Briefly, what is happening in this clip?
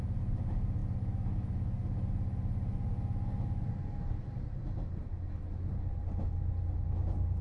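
Running sound inside a KiHa 48 500-series diesel railcar: the diesel engine drones steadily under the floor together with rumble from the track.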